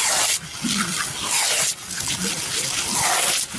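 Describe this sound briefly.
Garden hose nozzle spraying a jet of water, which a dog and a cat snap at: loud hissing that swells in several bursts, with short voice-like sounds mixed in.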